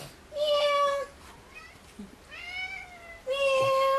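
A domestic cat meowing three times: a level meow about half a second in, a shorter arching one near three seconds, and a longer one rising slightly in pitch near the end.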